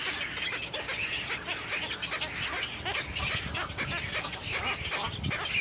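Black-crowned night herons calling at the nest: a rapid, continuous run of short, harsh calls, with a few lower squawks.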